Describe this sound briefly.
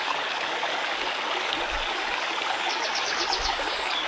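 Shallow woodland stream rushing steadily.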